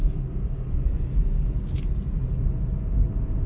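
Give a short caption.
Steady low rumble of a car driving at road speed, heard from inside the cabin: tyre and engine noise.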